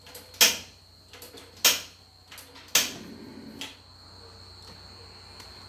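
Gas stove's push-and-turn igniter clicking three times, about a second apart, as the burner is lit under a wok. The stove is old and hard to light.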